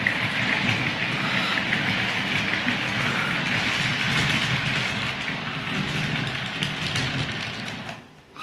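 Piko model of the SU45 diesel locomotive, with passenger coaches, running along model railway track: a steady rattle of small wheels on the rails with fine clicks and a low motor hum. It fades near the end, and a brief tone follows.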